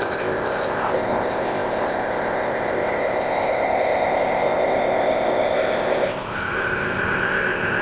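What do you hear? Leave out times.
Remote-controlled model Cat single-drum soil compactor running and driving.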